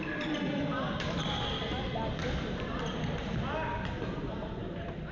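Badminton being played in a large gym hall. Sharp racket-on-shuttlecock hits come about a second in and again a second later, and once more near the end, each ringing on in the hall. Sneakers squeak on the court floor over a steady background of voices.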